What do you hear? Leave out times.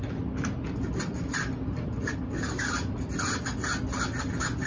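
Irregular short scrapes and rubs as a Tyco HO steam locomotive and its Power-Torque tender are pushed and rocked by hand along the rails.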